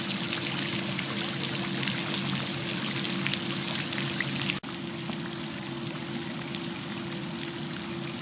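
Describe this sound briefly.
Floating spray fountain splashing steadily into a reflecting pool, a hissing wash of falling water.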